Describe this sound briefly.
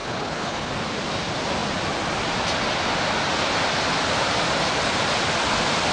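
Rushing river water.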